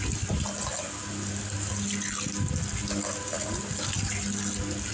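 Running tap water pouring onto peeled taro in a woven bamboo basket, splashing as hands rub and rinse the pieces clean.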